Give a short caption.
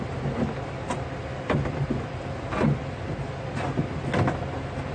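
Hard plastic interior trim panel of a Toyota Corolla AE86 knocking and clicking as it is fitted and pressed into the rear quarter by hand: a handful of separate knocks.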